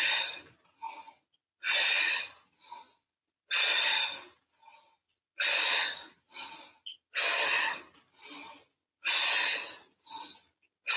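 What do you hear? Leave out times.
A woman breathing hard and rhythmically during a Pilates criss-cross abdominal exercise.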